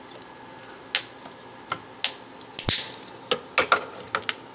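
Irregular clicks and taps of hands and a tool working a PLA print loose from a 3D printer's bed, with one sharper knock about three seconds in.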